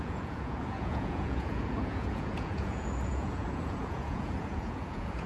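Steady city traffic noise on a busy street, an even low rumble of passing cars and buses.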